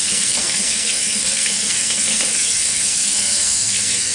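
Kitchen faucet running a steady stream of water into a stainless steel sink, with a few small splashes.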